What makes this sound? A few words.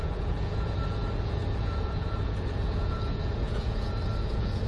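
vehicle warning beeper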